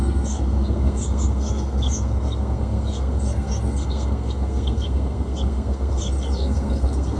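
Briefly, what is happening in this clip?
Small birds chirping in many short, high calls throughout, over a steady low background rumble.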